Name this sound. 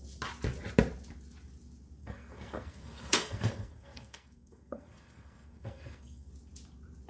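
knocks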